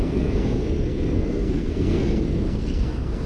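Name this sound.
wind noise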